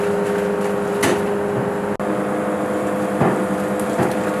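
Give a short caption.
Steel vessel knocking and clinking against a large cooking pot several times as parboiled rice is tipped in, over a steady mechanical hum.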